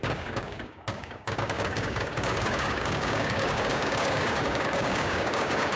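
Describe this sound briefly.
Firecrackers packed inside burning Dussehra effigies going off in a rapid, near-continuous barrage of bangs. A few separate bangs come first.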